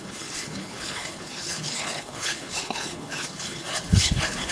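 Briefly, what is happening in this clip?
Metal wire whisk scraping in repeated strokes around a metal skillet, stirring a bubbling butter-and-flour roux as it browns, with a light sizzle.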